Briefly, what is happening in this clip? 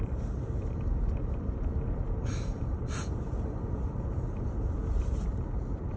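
Car engine and road noise heard from inside the cabin while driving, a steady low rumble.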